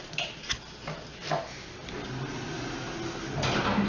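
Otis Gen2 elevator car doors sliding shut near the end, after a few sharp clicks at the start, over a low steady hum.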